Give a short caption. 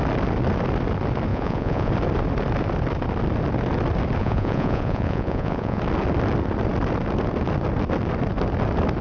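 Steady wind noise buffeting a GoPro's microphone on a Harley-Davidson motorcycle at highway speed, with the bike's V-twin engine and road noise running beneath it.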